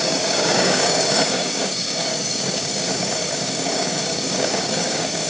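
Oxyacetylene welding torch flame hissing steadily against a steel tube, a carburizing flame with a reducing zone, while the tube's edge melts into a weld pool.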